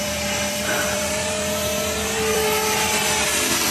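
Blade 450 3D electric RC helicopter in flight: the steady whine of its motor and spinning rotor blades, growing louder near the end as it comes closer.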